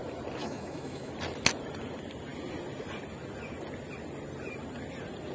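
A cast with a Daiwa Revros spinning reel: a brief hiss of line running off the spool about half a second in, ending in a sharp click as the bail snaps shut. After that, a steady wash of river water with faint bird chirps.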